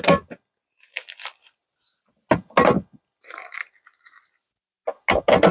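Crunching and crinkling handling noise in three short bursts as plastic parts and packaging are handled during assembly of a plastic compost tumbler, with faint rustling between the bursts.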